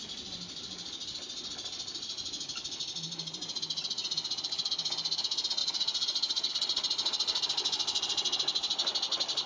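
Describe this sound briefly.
16mm-scale live-steam garden railway locomotive running with its coaches: a steady steam hiss over a fast, even beat, growing louder as the train comes past.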